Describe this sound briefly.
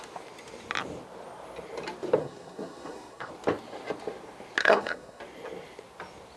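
Irregular knocks, clicks and scraping of a SIP Performance rear shock absorber being pushed up into its mounts from below on a Vespa GTS 300 scooter, with metal parts bumping against each other.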